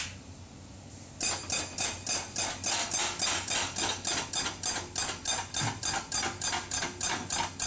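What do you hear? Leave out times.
Low engine rumble from traffic and idling machinery.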